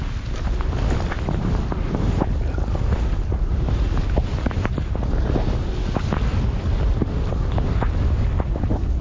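Wind rushing over the microphone during a fast downhill run through powder snow, a steady low rumble with many short scrapes and knocks scattered through it.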